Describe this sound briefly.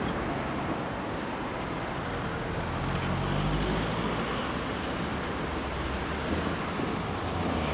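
Steam locomotive 60163 Tornado, a three-cylinder A1 Pacific, approaching with its train.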